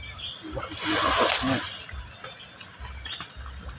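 Nylon cast net rustling and scraping against river stones as fish are worked loose from the mesh, with a louder burst of rustling about a second in.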